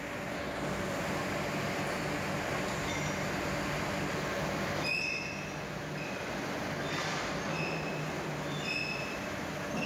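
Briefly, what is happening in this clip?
Forge-shop machinery.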